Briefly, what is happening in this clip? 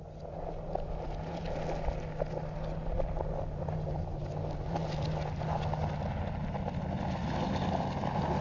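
Mercedes-AMG G63's 4.0-litre twin-turbo V8 pulling hard on a gravel track.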